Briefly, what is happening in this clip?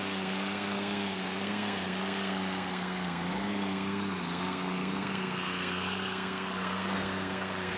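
Modified diesel pulling-tractor engine running hard at high revs under load as it drags a weight sled. The engine note wavers throughout.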